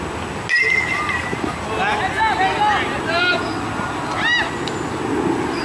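A metal baseball bat hits the ball just under half a second in: a sharp crack with a short ringing ping. Then several people shout and call out for a few seconds.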